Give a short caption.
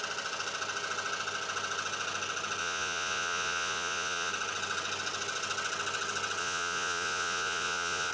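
Scroll saw running with a fine jeweler's blade cutting through metal sandwiched between thin plywood: a steady, rapid chatter of blade strokes.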